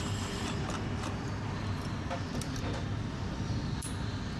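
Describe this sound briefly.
Small, scattered metallic clicks and taps of a precision screwdriver and tweezers working on the screws and brackets inside an opened smartphone, over a steady low hum.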